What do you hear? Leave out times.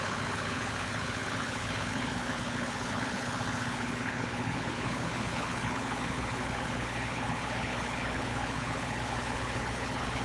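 Engine of an AC 2030DE aircraft ground air-conditioning cart running steadily, a loud, even engine hum with the cart's machinery noise over it.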